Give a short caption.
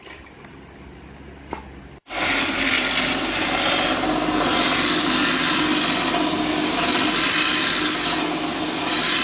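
A belt grinder grinding a steel cleaver blank held flat against the abrasive belt: a loud, continuous rasping hiss that swells and fades with each pass of the blade, over the steady run of the machine.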